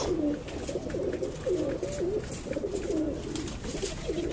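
Several domestic pigeons cooing together, a continuous overlap of low rolling coos, with faint scattered clicks.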